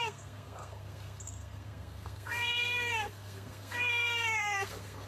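Orange tabby cat meowing: the tail end of one meow, then two drawn-out meows of about a second each, each dropping in pitch at the end.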